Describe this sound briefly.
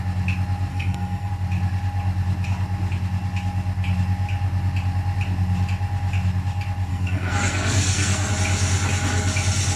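1968 Scharpf Elektronica 2920 washing machine running a boil wash.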